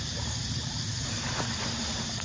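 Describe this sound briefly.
Steady high-pitched insect chorus.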